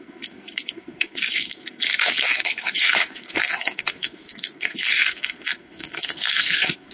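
Foil trading-card pack wrapper crinkling and tearing as it is ripped open by hand, in irregular crackly bursts that stop about six and a half seconds in.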